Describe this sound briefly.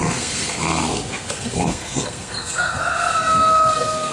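Puppies playing rough, with scuffling and short whimpering yelps.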